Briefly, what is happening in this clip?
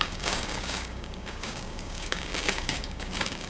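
Clear plastic wrap crinkling in scattered, irregular crackles as hands press and smooth it onto a plastic lid.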